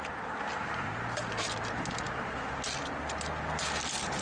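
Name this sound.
hand tools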